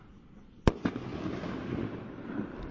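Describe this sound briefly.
5-inch consumer canister shells (aerial firework shells) launching and bursting.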